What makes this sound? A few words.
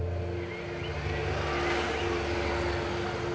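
car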